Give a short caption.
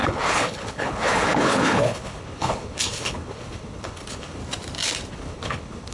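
Hands breaking up and crumbling a soaked coconut coir brick in a plastic tub.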